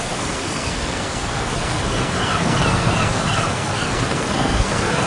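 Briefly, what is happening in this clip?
Heavy rain pouring onto a flooded street, a steady hiss of rain on standing water.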